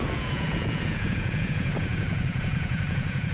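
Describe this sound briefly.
Ducati Multistrada 1200S's L-twin engine running on the move.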